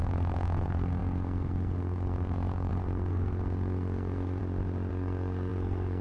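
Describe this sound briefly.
Honda Grom 125's single-cylinder four-stroke engine running under way at a steady pitch.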